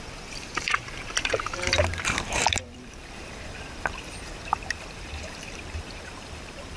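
Water splashing and gurgling around a camera at the surface, louder near the end of the splashing, then the camera goes under about three seconds in and the sound turns muffled and dull, with a few faint underwater ticks.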